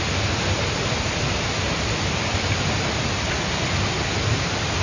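Steady, loud rush of a waterfall, with a rumbling low end.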